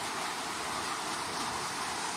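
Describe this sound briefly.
River water flowing steadily, an even rushing hiss with no pitch.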